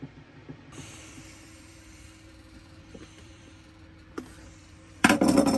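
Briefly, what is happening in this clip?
Thin wooden spindle strips handled on a workbench: scattered light clicks and knocks of wood on wood and on the bench.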